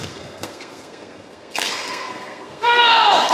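Badminton rally with light shuttle strikes, then one sharp racket crack a little under two seconds in. About a second later the crowd erupts in cheers and shouts as the point is won.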